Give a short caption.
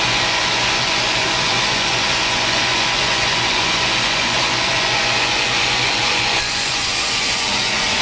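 Band sawmill running and its blade cutting through a hardwood acacia log: a steady, loud machine drone with a faint whine.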